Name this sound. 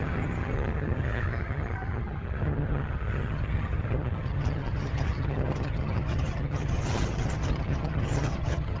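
scooter wind noise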